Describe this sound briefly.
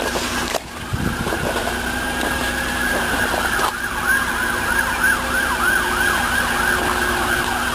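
Emergency-vehicle siren sounding off-screen.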